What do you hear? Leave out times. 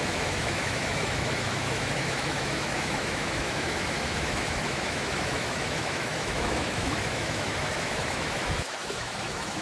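Steady rushing of flowing water from the river and waterfall running over rocks.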